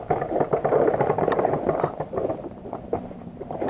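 Small dirt bike engine idling with a fast clattering rattle, quieter in the second half.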